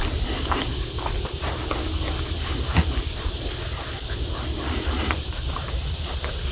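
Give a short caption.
Steady chorus of chirping insects, such as crickets, with soft, irregular footsteps of a walker on the trail.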